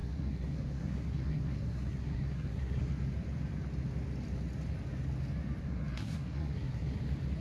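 Steady low drone of many motorboat engines running out on the lake, mixed with wind buffeting the microphone. A single short, sharp knock comes about six seconds in.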